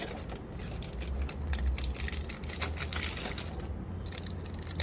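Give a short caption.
Plastic fruit-snack pouches crinkling and crackling as they are handled and pushed one by one into a vending machine's spiral coil, in irregular bursts, over a low hum.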